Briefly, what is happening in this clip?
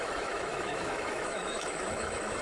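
Radio-controlled scale hydraulic excavator working, with its hydraulic pump and motors running steadily.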